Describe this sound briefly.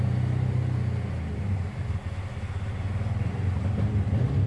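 Auto rickshaw engine running in slow, stop-start traffic through floodwater.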